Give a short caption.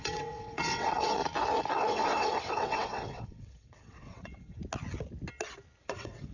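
A metal ladle striking and scraping a cast-iron pot during stirring.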